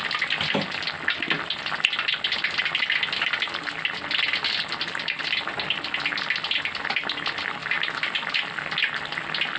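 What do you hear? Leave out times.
Sliced red chilies, shallots and garlic sizzling in oil in a wok: a steady, dense crackle of tiny pops.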